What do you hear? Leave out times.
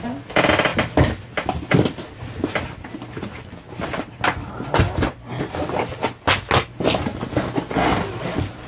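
Long cardboard box being handled on a wooden table: a run of irregular knocks, taps and scrapes as it is opened and a rolled diamond-painting canvas is slid out, the box bumping the table hard enough to shake it.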